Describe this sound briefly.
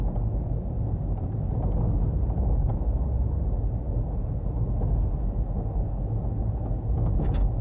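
Steady road and engine noise of a car driving along, heard from inside the car.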